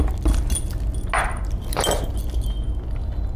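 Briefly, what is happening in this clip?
Close-up eating sounds: a person chewing and biting fish eaten by hand, with scattered sharp clinks and jingling of metal rings and bracelets against a steel platter.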